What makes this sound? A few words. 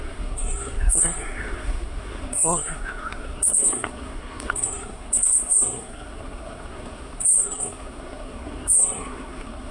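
meadow bunting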